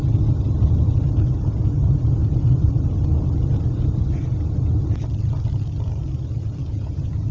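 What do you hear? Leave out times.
Kia Forte driving on a dirt road, heard inside the cabin: a steady low rumble of tyres and road noise.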